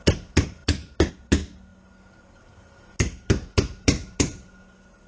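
Two runs of five sharp knocks, about three a second, from tapping by hand along the edge of a newly set windshield.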